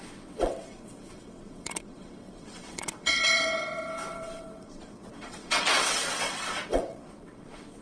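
Kitchen work sounds over a low steady hum: a couple of soft knocks, a bell-like ringing tone that starts about three seconds in and fades over a second and a half, and a short rustling hiss about five and a half seconds in.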